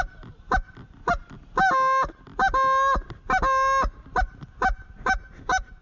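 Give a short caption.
Duck call blown in a long run of loud, short mallard-hen-style quacks.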